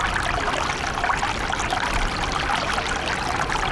Maribor, Mestni park, water flows from a small canal into a pond
(Son PCM D50 inernal mics)